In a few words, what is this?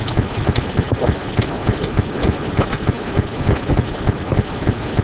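clicking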